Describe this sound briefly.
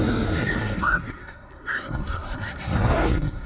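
Wind rushing over the microphone as a Slingshot ride capsule is flung upward.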